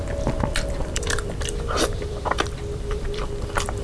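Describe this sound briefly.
Close-miked eating: a person chewing and biting mouthfuls of rice and curry, wet mouth sounds with irregular sharp crunching clicks, along with the squelch of rice and curry being mixed by hand.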